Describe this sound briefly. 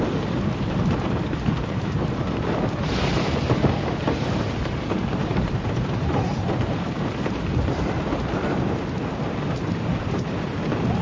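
Storm ambience: a steady low rumble of wind and rain.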